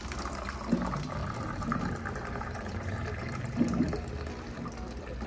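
Water running from a water dispenser's tap into a plastic cup, filling it, with a couple of soft knocks of the cup being handled.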